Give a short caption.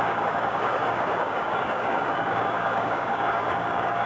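Motorcycle engine running at a steady pace while riding, mixed with a steady rushing of road and wind noise.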